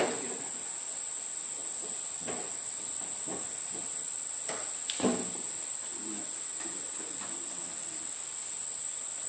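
Steady high-pitched insect chorus, with a few short knocks and bumps from a large cardboard box being handled at a pickup truck's tailgate.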